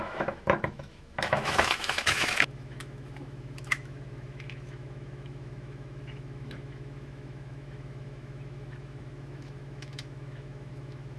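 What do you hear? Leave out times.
Frozen avocado and a glass cup clattering on the counter.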